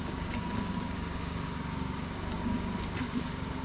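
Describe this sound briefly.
Pot-hauling winch running steadily as it hauls a lobster pot up from the seabed: an even motor hum with a constant thin whine.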